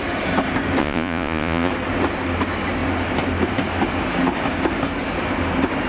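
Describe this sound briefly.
Great Western Railway Hitachi Intercity Express Train running past close by. It makes a steady rumble, its wheels click over rail joints, and a thin high whine runs over the top.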